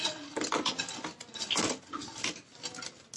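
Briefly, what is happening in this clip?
Wooden spatula tapping and scraping in a pan as deep-fried cauliflower florets are stirred into thick Manchurian sauce, giving irregular soft clicks and taps.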